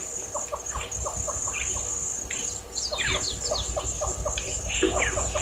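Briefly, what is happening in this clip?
Many wild birds calling at once in short, quick falling notes, over a steady high-pitched insect drone.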